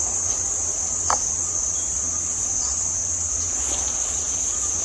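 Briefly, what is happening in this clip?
Forest insect chorus: a steady, high-pitched shrill drone.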